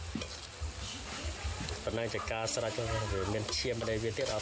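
Metal spatula scraping and stirring red ant eggs and cauliflower in a steel wok as they sizzle, with scattered clicks of the spatula against the pan.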